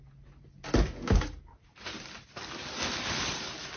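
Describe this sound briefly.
Cardboard box parts and a plastic wrapping bag handled and rustled while a portable power station is unpacked, in uneven bursts of crinkling and clicks.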